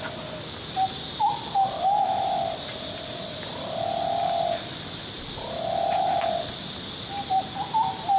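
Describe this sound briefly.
Rainforest ambience: a steady high insect buzz.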